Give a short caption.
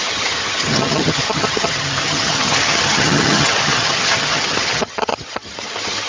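Steady rain, an even hiss.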